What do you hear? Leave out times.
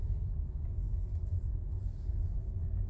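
Car engine and tyre noise heard from inside the cabin while driving, a steady low rumble with a faint wavering engine hum and scattered light clicks and rattles.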